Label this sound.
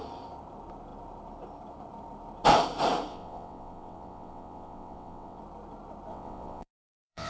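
siren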